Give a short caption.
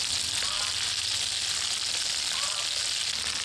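Breadcrumb-coated potato kebabs deep-frying in oil in a wok.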